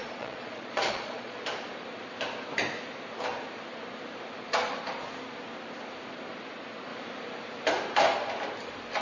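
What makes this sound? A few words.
knocking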